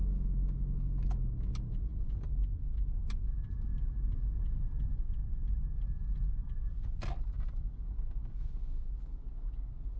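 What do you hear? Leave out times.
Car interior sound while driving slowly: a steady low engine and road rumble, with an engine hum early on and a few sharp clicks and knocks from the cabin.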